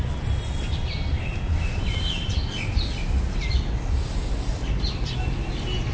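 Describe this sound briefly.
Birds chirping in short scattered calls.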